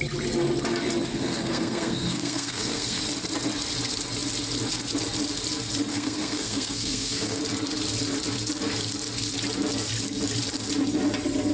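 Tap water running steadily into a stainless-steel sink, splashing over a wire whisk held in the stream to rinse it, with a steady low hum underneath.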